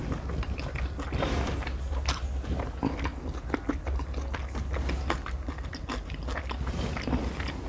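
A person chewing a mouthful of stir-fried yakisoba noodles and cabbage, with many small crunches and mouth clicks.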